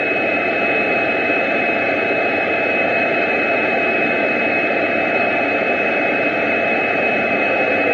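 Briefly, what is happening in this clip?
Steady machinery noise: an even hiss with one constant high-pitched whine over it, not changing with the jogging of the axis.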